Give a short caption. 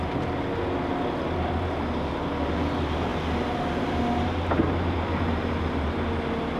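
Diesel engines of a Liebherr R950 SME crawler excavator and a Volvo articulated dump truck running steadily with a low drone.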